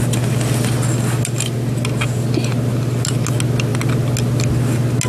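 A handful of sharp clicks and taps from a metal loom hook and fingers working rubber bands on a plastic Fun Loom's pegs, the loudest about a second in, over a faint steady hum.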